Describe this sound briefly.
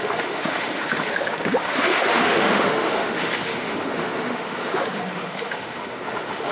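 Ocean waves breaking and washing up a sandy beach.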